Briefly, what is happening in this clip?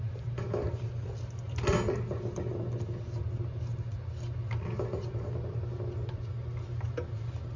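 Hand-unscrewing the toilet supply line's plastic coupling nut from the fill valve shank and pulling the line free: light clicks, rubs and rattles of plastic and metal.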